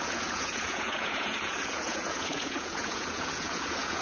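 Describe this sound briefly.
Water running and splashing steadily.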